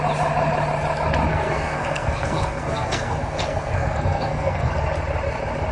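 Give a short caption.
Dynamax motorhome's engine running steadily as the coach rolls slowly past, a low, even hum.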